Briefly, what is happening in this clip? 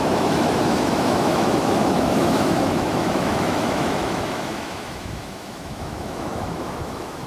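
Ocean surf.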